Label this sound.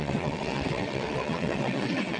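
passing train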